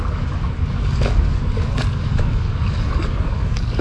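Wind buffeting the microphone in a constant low rumble, with small scattered splashes of seawater lapping against the breakwater.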